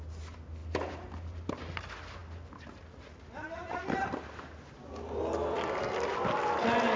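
Tennis balls struck by rackets, several sharp hits, during a fast doubles rally with volleys at the net. From about five seconds in, a crowd cheers and applauds the winning shot and keeps it up to the end.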